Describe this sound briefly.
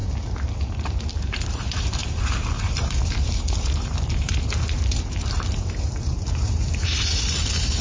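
An egg frying in a hot pan over a small wood-fired stove.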